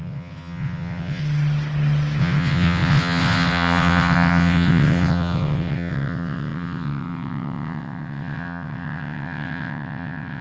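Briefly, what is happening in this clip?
Single-engine propeller airplane (a Lancair Columbia 300) with its engine running.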